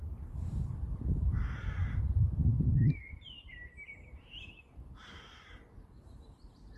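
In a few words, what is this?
bird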